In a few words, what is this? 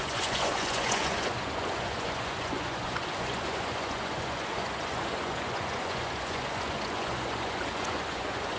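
river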